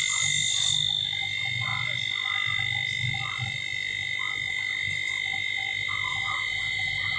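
Refrigerator's hermetic compressor running, pushing air and oil out through the open condenser pipe to flush it. A steady hiss with two steady high tones over a low hum, broken by short irregular sputters.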